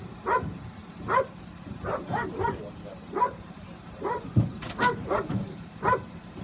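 Police dog barking repeatedly inside a patrol SUV, about a dozen short barks at uneven intervals. There is a single sharp tap about two-thirds of the way through.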